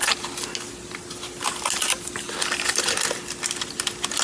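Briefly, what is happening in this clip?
Scattered light clicks and rattles of small fishing tackle being handled and sorted, with some plastic packaging crinkling.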